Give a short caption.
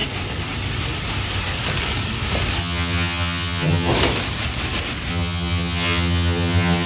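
Noodles sizzling in a hot wok as they are stir-fried, with the steel spatula scraping and clanking against the pan.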